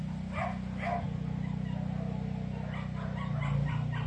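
Dog barking: two barks about half a second in, then a quick run of short barks near the end, over a steady low hum.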